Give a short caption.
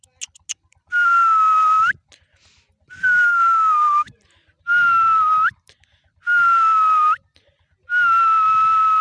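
Dog whining.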